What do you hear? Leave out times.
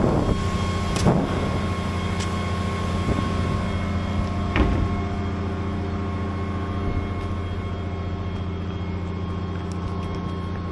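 A motor or engine running steadily with a low, even hum.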